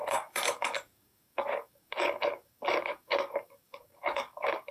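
A string of short metal scrapes and clicks as a tubular box wrench loosens the nut on a brushcutter gearhead and the nut is turned off the threaded shaft by hand, the flange held with a locking pin.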